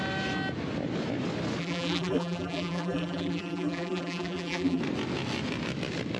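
Many dirt bike and quad engines idling and revving together in a large pack, a loud, dense mix of engine noise. A vehicle horn sounds for about a second near the start.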